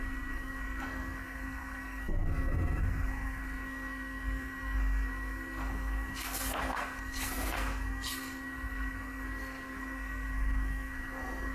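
Steady electrical hum with a thin whine. There is a knock about two seconds in, and a few short rustles or scrapes in the middle.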